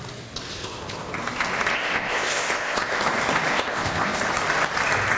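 Audience applauding, building up about a second in and then holding steady.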